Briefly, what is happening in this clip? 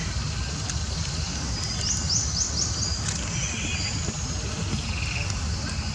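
Outdoor insect chorus.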